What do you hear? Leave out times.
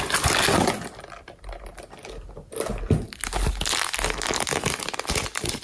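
A small plastic zip-lock bag crinkling and rustling as fingers open and handle it, mixed with the sticky clicks and crackles of slime being squeezed and stretched by hand. The crackling comes in dense, irregular runs with short pauses.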